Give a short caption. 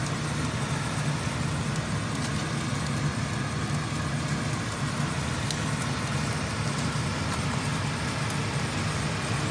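Rooftop air-conditioning unit running with a steady low hum.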